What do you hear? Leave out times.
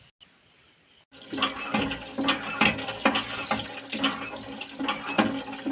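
Garden ambience.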